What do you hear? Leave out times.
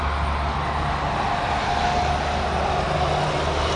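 Roadside traffic sound.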